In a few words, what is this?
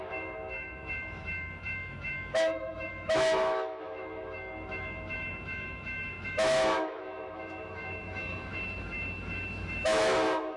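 train horn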